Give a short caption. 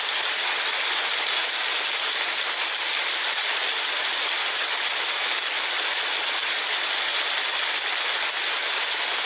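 Steady hiss of heavy rain and wet road heard from a moving car, even and unbroken throughout.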